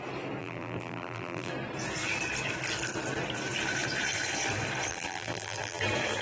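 Water poured from a tumbler into a stainless-steel mixer jar holding chikoo pieces and sugar: a steady pouring splash that starts a little over one and a half seconds in.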